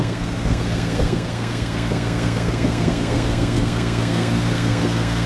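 Boat motor running steadily under way, a constant low hum, with wind on the microphone and water rushing past the hull.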